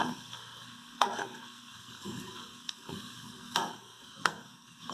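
Stirring in a metal pan of cooking pork and vegetable mixture on the stove as corn flour is worked in for cuscuz, with a light sizzle. Four sharp knocks against the pan break in through it.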